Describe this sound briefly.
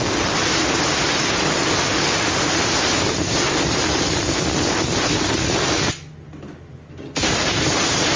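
Compressed-air cup spray gun blowing cleaning liquid over metal parts: a loud, steady hiss. It stops and restarts as the trigger is let go and squeezed again.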